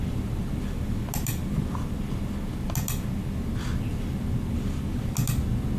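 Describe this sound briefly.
Clicks on a computer.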